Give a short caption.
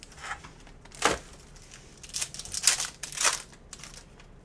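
Foil wrapper of a Panini Select basketball card pack being torn open and crinkled: a series of short rips and rustles.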